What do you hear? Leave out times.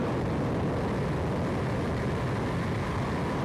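Loud, steady rush of freefall wind buffeting the skydiver's camera microphone.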